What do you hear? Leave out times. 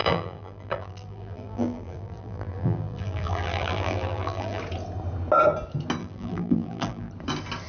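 Peeled sweet potatoes being washed by hand in a steel bowl.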